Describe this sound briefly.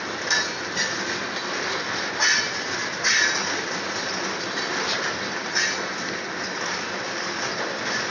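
Freight train of tank cars and covered hopper cars rolling past at close range: a steady rumble of steel wheels on rail, broken by a few irregular sharp clacks as the wheels pass over the rail joints.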